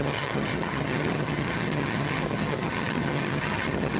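Loud, steady rush of wind and wheel-on-rail rumble from an express passenger train running at speed, heard at an open coach door or window, with wind buffeting the microphone.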